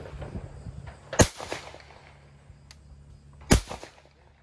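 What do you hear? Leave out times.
Over-and-under shotgun fired at clay targets in three pairs of shots.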